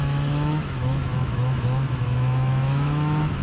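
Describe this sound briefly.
Ski-Doo Elan snowmobile's small two-stroke engine under way, its revs rising and falling with the throttle.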